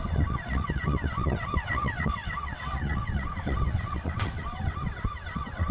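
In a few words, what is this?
siren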